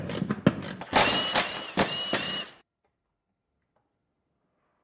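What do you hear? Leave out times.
Impact wrench rattling in several short bursts on the transmission bolts, with metal tool clatter between them.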